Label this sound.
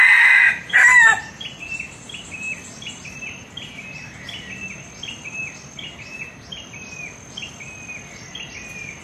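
rooster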